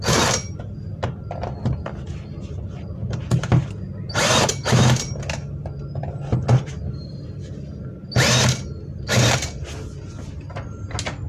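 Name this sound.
cordless drill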